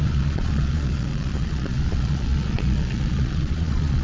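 Light rain pattering on an umbrella, with a few sharper single ticks, the loudest about two and a half seconds in, over a steady low rumble.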